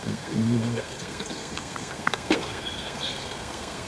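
A metal splicing fid worked through braided eight-strand rope, with a few light clicks about two and a half seconds in. A man gives a brief low hum near the start, and faint bird chirps come later.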